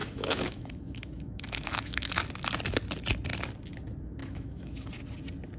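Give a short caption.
A pack of baseball cards torn open by hand.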